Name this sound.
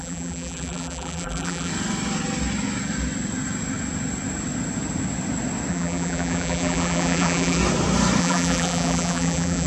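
ambient noise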